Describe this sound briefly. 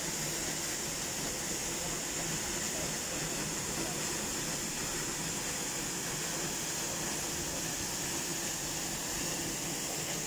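Waterfall's falling water making a steady, even rushing hiss that does not change.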